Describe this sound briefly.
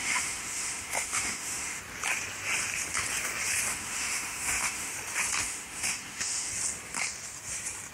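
Cattle grazing tall Mombaça grass.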